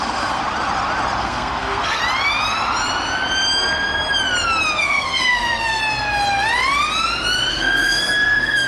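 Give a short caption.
Police car sirens passing, more than one at a time.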